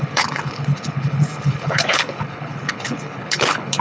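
A sheet of paper crackling as it is handled and unfolded. There are short crisp crinkles about half a second in, a pair at about two seconds and two more near the end.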